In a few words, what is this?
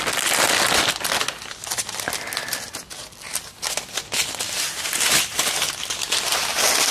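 plastic bag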